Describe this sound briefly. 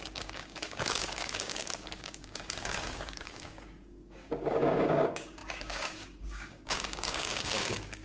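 Clear plastic sleeve of petri dishes crinkling in bursts as dishes are pulled out of it, with light knocks of the plastic dishes being set down on a table.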